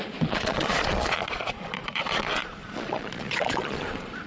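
Knocks and rustles of handling aboard a fishing kayak, then a bass splashing at the surface as it is released over the side, about three and a half seconds in.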